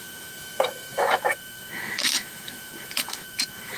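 Small plastic Lego pieces being handled and lifted off a plate: a few faint, scattered clicks and knocks, the loudest about halfway through.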